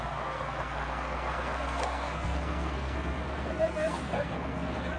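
Steady low rumble of road vehicles running nearby, with indistinct voices of people talking.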